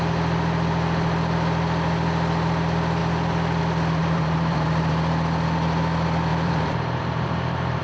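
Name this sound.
engine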